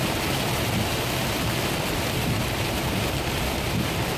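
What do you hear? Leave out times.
Heavy rain pelting a car's windshield and roof, heard from inside the moving car, over a low steady drone from the car on the wet road.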